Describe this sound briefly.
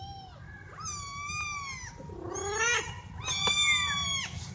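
Domestic cats meowing over and over, about nine calls one after another, each rising and falling in pitch, some high and some lower.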